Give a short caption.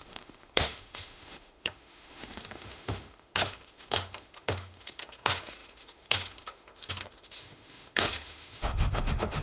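Small handsaw cutting through a dry, dead branch in long spells of quick back-and-forth strokes. Before the sawing starts there is a run of short, sharp snaps and knocks of dry wood.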